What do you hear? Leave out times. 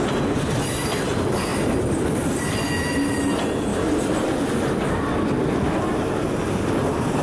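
Freight train boxcars rolling past at close range: the steady noise of steel wheels running on the rails.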